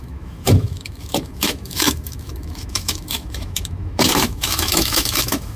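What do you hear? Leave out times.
Keys jangling in the Talbot Express campervan's passenger door lock as it is unlocked and opened.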